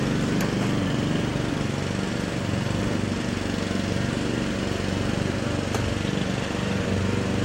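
Pickup truck's engine idling steadily.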